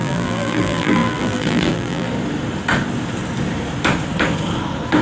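A large knife scoring lines into peanut-jaggery chikki in a steel tray, the blade knocking against the tray in a handful of sharp clicks, about a second apart.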